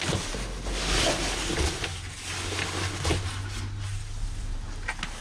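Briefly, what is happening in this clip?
Handling noises in a small car's cargo area.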